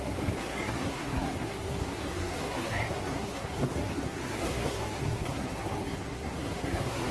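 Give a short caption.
Wave-pool wave machine running: churning pool water with a steady rushing, splashing wash.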